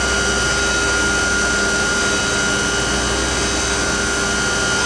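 4-axis CNC machining centre spindle running steadily as it drills the oil hole through the top of an aluminium Rover V8 cylinder head. It is a constant machine whine with a clear steady high tone over an even mechanical hum.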